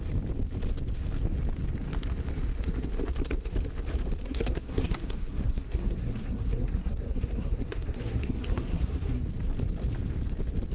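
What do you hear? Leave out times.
Mountain bike riding fast down a rough dirt singletrack: a steady low rumble of wind buffeting the microphone, with the rattle and many sharp knocks of the bike jolting over roots and bumps.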